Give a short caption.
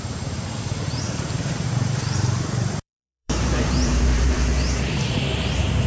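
Outdoor ambience.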